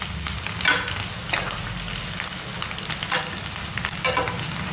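Sliced onions, carrots and green chillies sizzling in oil in a stainless steel pan while being sautéed to soften. They are stirred with a metal spoon that scrapes and clinks against the pan several times.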